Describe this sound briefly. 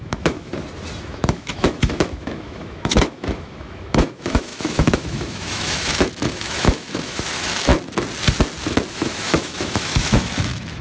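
Fireworks display: a rapid, irregular run of shell bursts and bangs, with crackling throughout and several stretches of dense hissing crackle.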